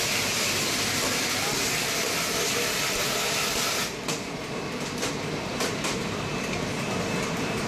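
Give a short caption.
Automatic bottled-water rinsing-filling-capping line and its bottle conveyor running.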